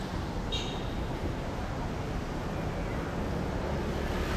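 City street traffic: a steady rumble and hiss of passing vehicles, with a brief high squeak about half a second in.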